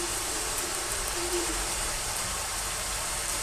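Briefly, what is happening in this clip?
Minced-beef kebabs frying in oil in a karahi over a low flame: a steady, quiet sizzle.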